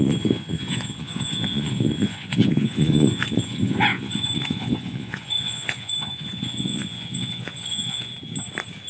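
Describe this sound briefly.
A pair of bullocks pulling a plough across a field, heard under a gusty low rumble of wind on the microphone, with a faint steady high ringing.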